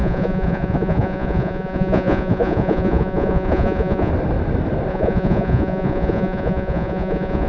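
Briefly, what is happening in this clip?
Passenger train running on the rails, heard from aboard: a steady rumble of wheels on track with a few faint clicks.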